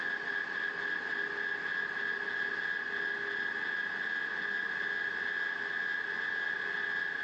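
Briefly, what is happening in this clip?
Alfa Laval BRPX309 disc-bowl centrifuge running on test.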